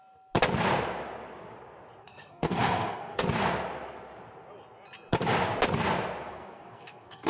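Mortars firing in rapid succession: seven sharp reports, some in close pairs, each trailed by a long echo that dies away over a second or two.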